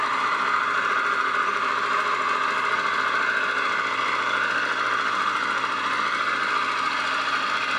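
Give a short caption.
Portable sawmill's engine running steadily at an even speed while a log is milled into lumber.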